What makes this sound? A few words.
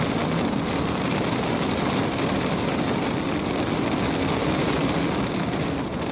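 rain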